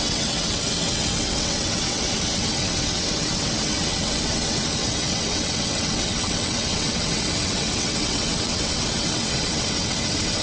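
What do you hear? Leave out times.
Hermle C40U 5-axis machining center running while its trunnion rotary table swivels: a steady machine whir with a thin high-pitched whine over it.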